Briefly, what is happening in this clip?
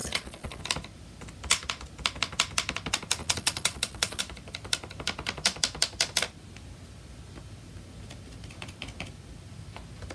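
A makeup sponge loaded with paint is dabbed rapidly on a thin laser-cut wooden pumpkin cutout.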